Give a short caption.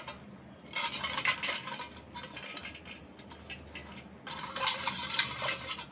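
Labrador puppy lapping milk fast from a stainless steel bowl.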